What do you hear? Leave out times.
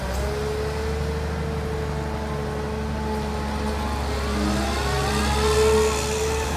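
CAT M322D wheeled excavator's diesel engine running with a steady whine while the boom and bucket move and the upper structure swings.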